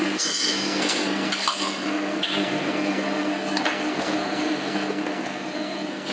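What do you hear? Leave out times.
Kitchen utensil clatter: sharp knocks and scrapes as spice paste is tipped and scraped from a plastic blender chopper bowl into a steel pot, over a steady low hum.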